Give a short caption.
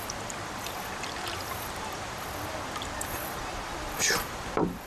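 Insects chirping in a faint, even high pulse over a steady outdoor hiss.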